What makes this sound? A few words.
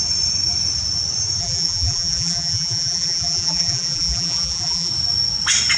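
bird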